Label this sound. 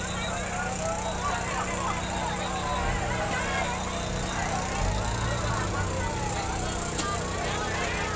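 siren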